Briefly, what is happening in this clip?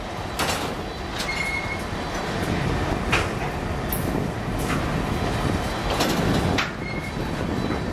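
SD-M diesel locomotive IBCX 814 running past at close range.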